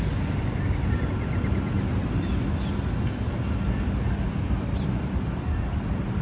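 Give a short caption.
Steady low rumble of distant road traffic.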